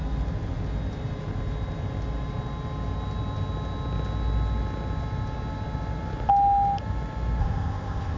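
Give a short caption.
Bell 407GXi helicopter's turboshaft engine running at ground idle just after a self-sustaining start, rotors turning.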